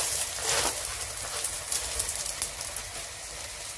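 Oil sizzling and crackling under a stuffed msemmen flatbread frying in a pan, busiest in the first second as it is pressed flat, then settling to a steady sizzle.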